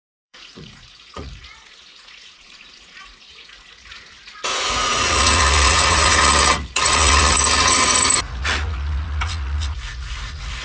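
A cordless drill runs in two loud bursts of about two seconds each, with a brief trigger release about six and a half seconds in, as it works into the car's front crossmember. It then runs on lower and quieter until shortly before the end.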